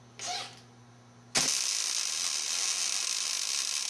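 MIG welder arc crackling as a weld bead is laid on steel. It starts abruptly about one and a half seconds in, runs for about two and a half seconds and cuts off near the end, over the steady low hum of the welder.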